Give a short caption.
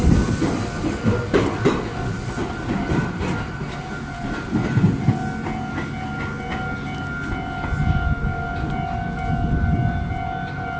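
Meitetsu Panorama Super electric train pulling out and running past below, its wheels rumbling and clattering over the rail joints, with short bursts of high hiss.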